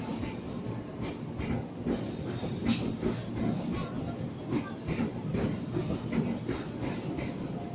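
Passenger train coaches rolling past close by: a steady rumble of steel wheels on rail with frequent clicks as the wheels cross rail joints, and a brief high-pitched screech about two and a half seconds in.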